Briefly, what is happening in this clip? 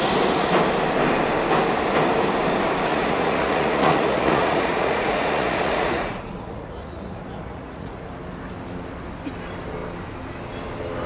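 Vintage R33 New York City subway train rolling through an underground station.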